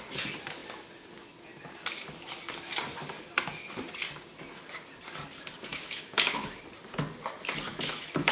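Brittany spaniel puppy batting and mouthing a plastic toy bug on a hardwood floor: irregular clicks and clatters of the toy and claws against the boards, the loudest about six seconds in.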